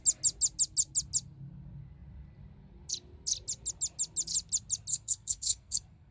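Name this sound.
nuthatch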